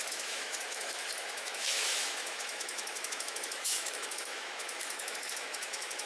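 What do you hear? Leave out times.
Grooming scissors snipping through a poodle's leg fur: short, sharp metal snips in irregular runs.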